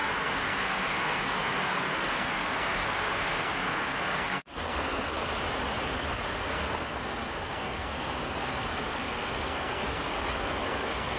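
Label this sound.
rain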